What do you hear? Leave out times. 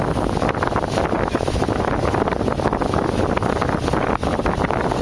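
Steady heavy wind buffeting the microphone, over the rush of water along a sailboat's hull under way in choppy water.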